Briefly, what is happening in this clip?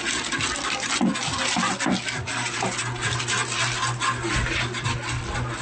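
Clear plastic packaging crinkling and rustling as it is handled, with a few sharper clicks.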